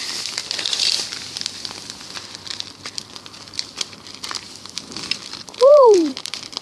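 An open pile of dry grass and straw burning, crackling with many sharp snaps and pops over a rushing hiss, with the rustle of dry straw as an armful is thrown on. About five and a half seconds in there is a brief, loud, falling voice-like call.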